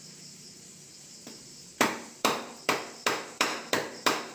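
Homemade wooden mallet knocking on a bunch of green bananas, about three sharp blows a second starting about one and a half seconds in, to break the hands of bananas off the stalk.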